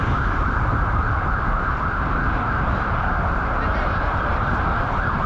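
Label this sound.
siren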